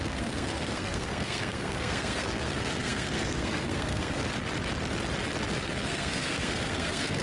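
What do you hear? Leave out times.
Wind buffeting the microphone on a moving boat: a steady, loud rumbling rush with the boat's running and water noise beneath.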